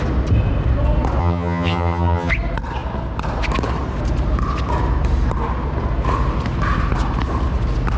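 Irregular sharp pops of pickleball paddles hitting the plastic ball, from this court's serve and rally and from neighbouring courts, over indistinct background voices.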